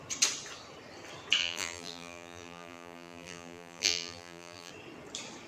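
Two people eating fried chicken wings: about five short, sharp lip smacks and chewing clicks, spaced a second or more apart.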